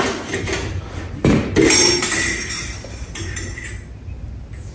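Light metallic clicks and knocks from hands working on a Kohler lawn tractor engine, the loudest about two seconds in with a brief ring after it, as the oil dipstick is worked free and drawn out of its tube.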